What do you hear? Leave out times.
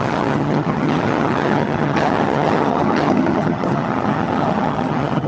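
Road and rail traffic noise.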